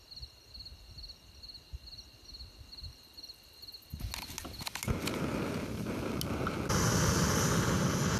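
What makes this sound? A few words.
camping stove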